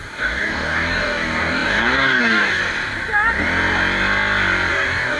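Honda CRF250L's single-cylinder four-stroke engine under way, revving up to a peak about two seconds in, easing off, then picking up again about halfway and holding steady.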